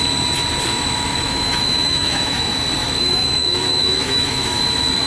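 Twin-screw snack-pellet extrusion line running: a steady mechanical din with a constant high whine over it and a few light clicks.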